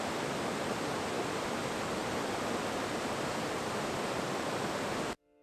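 The Girlevik Waterfall pouring down its rock face: a steady, loud rush of falling water that cuts off suddenly near the end.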